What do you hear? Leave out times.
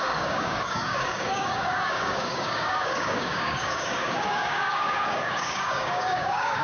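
Basketball game in a large, echoing gym: a basketball dribbled on the hardwood court, with sneakers squeaking and spectators talking and calling out throughout.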